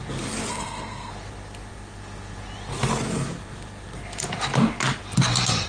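A pencil drawn along a plastic ruler on cardstock makes a faint, soft scratching stroke. Near the end come several sharp clicks and knocks as the pencil is set down and the plastic ruler is lifted and moved across the card.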